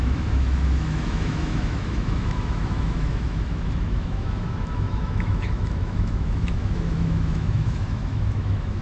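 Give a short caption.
Steady low rumble of street traffic. Over it come a few faint wet clicks of a cat chewing and lapping canned pâté cat food close by.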